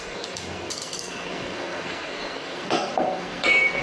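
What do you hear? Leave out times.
Heavy meat cleaver chopping through a mutton leg bone on a wooden chopping block.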